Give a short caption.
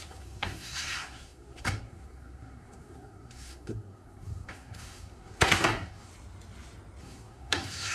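A wooden stick scraping and sliding over a non-stick pan as it lifts and turns a thin yufka flatbread cooking on it, in several short strokes.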